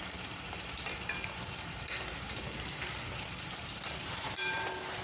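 A milk-soaked rusk shallow-frying in oil in a nonstick pan over low flame: a steady low sizzle, with two faint sharp clicks, one about one and a half seconds in and one near the end. The sound breaks off briefly just before the end.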